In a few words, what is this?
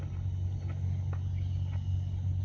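vehicle engine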